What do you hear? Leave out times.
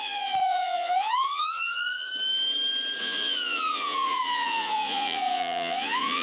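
Ambulance siren in wail mode: one tone that rises, holds briefly at its top.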